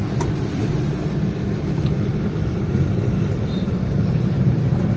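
Car engine and tyre noise heard inside the cabin while driving: a steady low rumble.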